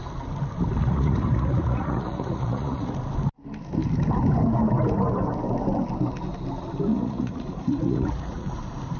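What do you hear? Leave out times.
Scuba divers' exhaled bubbles rushing from their regulators, heard muffled underwater.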